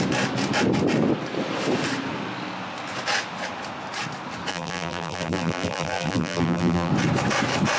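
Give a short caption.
A knife sawing back and forth through a foam pool noodle in quick, repeated scraping strokes.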